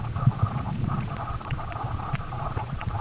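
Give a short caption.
Underwater sound picked up by a compact camera sealed in a soft waterproof bag.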